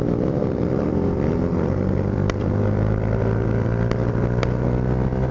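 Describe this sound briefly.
Single-cylinder 155 cc motorcycle engine running under way, heard from the rider's seat. Its pitch rises and falls with throttle and gear changes.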